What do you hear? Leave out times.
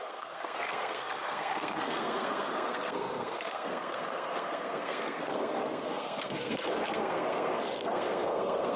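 Skateboard wheels rolling loudly over rough, cracked concrete, a steady grinding rumble that swells and eases as riders push and coast, with a few sharp clacks of boards hitting the ground.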